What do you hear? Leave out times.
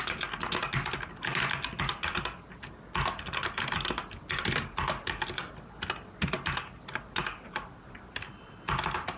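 Typing on a computer keyboard: fast runs of key clicks broken by short pauses.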